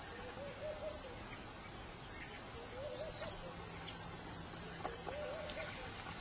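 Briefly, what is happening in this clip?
A steady, high-pitched insect chorus trilling throughout.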